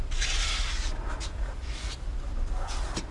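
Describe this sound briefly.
Hands pressing and sliding over adhesive-coated cab foam sheet while folding its edges over.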